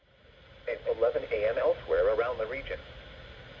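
A broadcast weather-report voice from a First Alert WX-150 weather radio's speaker, tuned to NOAA Weather Radio, over a steady radio hiss. The hiss fades in first, and the voice stops about three seconds in.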